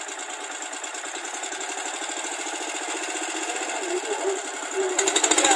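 Mini tractor's small air-cooled engine running with a fast, even beat, then revving up and getting louder about four and a half seconds in as the tractor is set moving.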